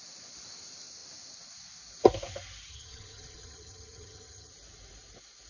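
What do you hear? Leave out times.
Chopped onions and mushrooms sizzling in a frying pan on a gas hob, a steady high hiss.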